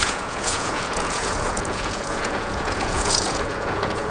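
Electric roller-shutter garage door rolling up, a steady rumble with faint clicks from the slats, with footsteps on gravel.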